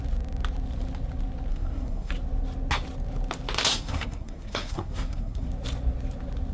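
Thick slime mixed with Daiso clay being stretched and squeezed by hand, making sharp pops and crackles; the loudest pop comes a little past the middle. The clay has made the slime thick and hard to stretch.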